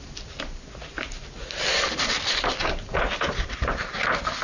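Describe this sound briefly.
Hands handling a glossy paper questionnaire booklet: pages opened, slid over and turned, with soft crinkles and light taps.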